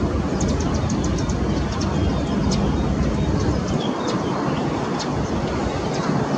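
Airbus A330-300 airliner's jet engines, a steady broad rush as it rolls out along the runway just after touchdown, with a few short high chirps over it.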